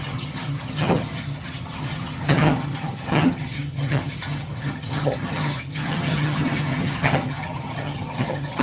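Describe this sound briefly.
Kitchen tap running into a sink while dishes are washed, with knocks and clinks of crockery now and then.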